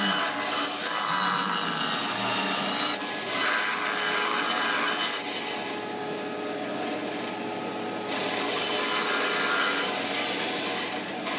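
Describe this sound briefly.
Band saw running idle.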